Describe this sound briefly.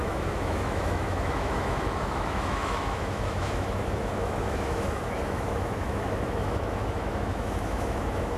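Deep, steady diesel engine rumble from tugboats and a large container ship manoeuvring in harbour.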